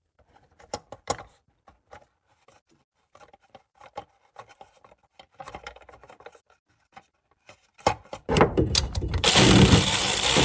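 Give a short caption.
Cordless electric ratchet running in three long bursts, a steady high-pitched whir as it spins bolts.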